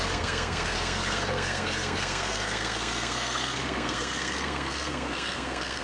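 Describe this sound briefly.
Zetor tractor's diesel engine running as it works through mud, with crowd voices.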